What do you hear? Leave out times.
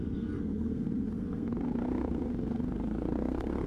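Motorcycle engine running steadily while the bike is ridden along a road, with road and wind noise.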